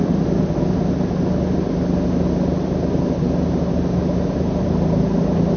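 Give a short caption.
A Cessna 172C's Continental O-300 six-cylinder engine and propeller droning steadily as the plane flies its approach to land.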